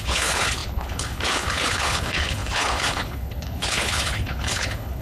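Scattered light clicks and rustles of small hardware being handled: nuts, bolts and washers going into a steel frame channel.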